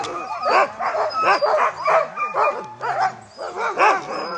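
A team of harnessed sled dogs barking and yipping together, many short overlapping calls without a break: the excited clamour of sled dogs eager to set off on a run.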